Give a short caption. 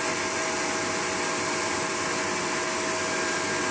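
Heat-shrink packaging machine running steadily: an even blower-like mechanical noise with several held hums as film-wrapped products pass through on its roller conveyor.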